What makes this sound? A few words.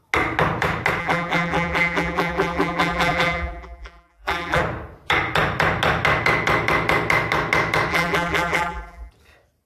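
hammer and chisel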